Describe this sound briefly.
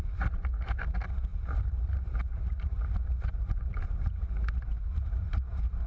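Windsurf board planing fast over choppy sea: a steady heavy rumble of wind buffeting the microphone over rushing, hissing water, with scattered short knocks and slaps as the board hits the chop.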